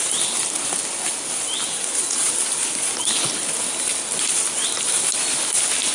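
Finnsheep grazing close by: crisp clicks of grass being torn and chewed, scattered irregularly. Short high rising chirps repeat faintly in the background.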